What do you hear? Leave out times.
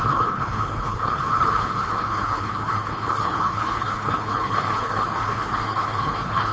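Honda CBR600 F4i's inline-four engine running under way with steady wind rush.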